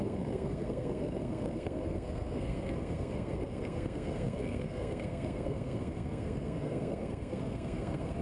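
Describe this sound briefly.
Rotax 503 two-cylinder two-stroke engine of an ultralight trike running steadily in flight, a loud continuous drone whose pitch drifts slightly up and down a few times.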